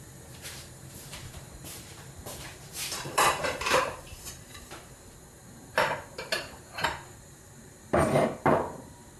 ul.Mazurska 44/46 Górna, Łódź, Polska - making vanilla pudding